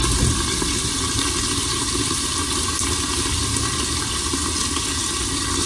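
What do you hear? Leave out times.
Green beans sizzling in a glass-lidded skillet on the stove, a steady hiss of frying and steam.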